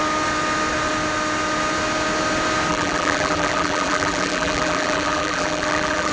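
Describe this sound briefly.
The brushless outrunner motor and 6x4 pusher propeller of an AXN Floater-Jet RC plane, heard close up from on board: a steady, loud buzzing whine.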